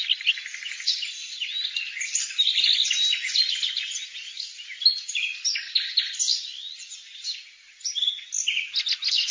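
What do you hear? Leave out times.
A chorus of songbirds singing: dense, overlapping high chirps, trills and short whistles with no let-up.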